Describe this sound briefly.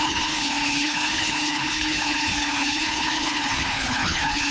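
The brushless motors and propellers of a GEPRC Cinelog35 ducted cinewhoop FPV drone in flight, a steady loud whine whose pitch dips and rises with the throttle.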